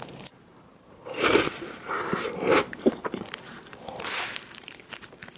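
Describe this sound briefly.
Close-miked ASMR eating sounds: crunchy food being bitten and chewed.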